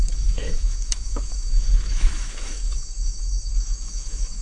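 Steady chorus of night insects such as crickets, a continuous high-pitched trill, with a few faint clicks and rustles of handling.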